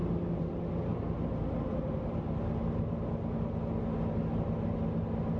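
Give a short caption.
Cummins L9 straight-six diesel of a New Flyer XD40 transit bus heard from inside the passenger cabin, running steadily with a low drone and road noise while the bus is under way.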